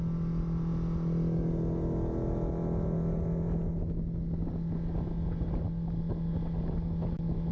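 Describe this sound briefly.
Boat's outboard motor running at a steady speed, one unchanging engine note over a low rumble.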